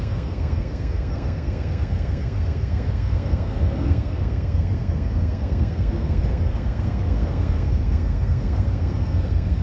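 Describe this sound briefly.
Double-stack intermodal freight train passing, its container cars rolling by in a steady rumble.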